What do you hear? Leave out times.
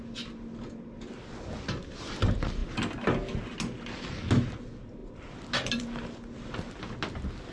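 Scattered clicks, knocks and light metal clinks from multimeter test leads and probes being handled against an air handler's sheet-metal cabinet.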